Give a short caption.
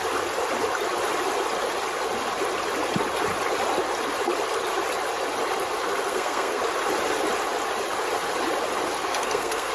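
River water flowing steadily, an even rushing sound.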